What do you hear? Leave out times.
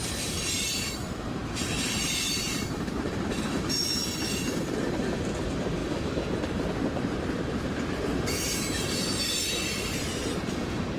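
Freight cars of a mixed-freight manifest train rolling past with a steady rumble of wheels on rail.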